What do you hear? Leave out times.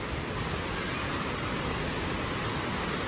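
Steady, even rushing of a small stepped waterfall.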